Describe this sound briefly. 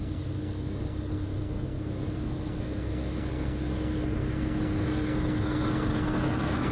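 Heavy diesel haul trucks towing double dump trailers driving past close on a dirt road, one after another: engine drone and tyre rumble build up.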